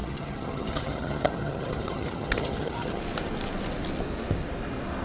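Scattered crinkles, clicks and rustles of plastic wrapping and cardboard being handled as a sealed basketball-card hobby box is opened, over steady low background noise.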